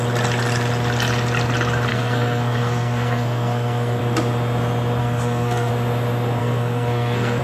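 Soapy liquid poured through a plastic funnel into a jar, filling it, over a steady electrical hum.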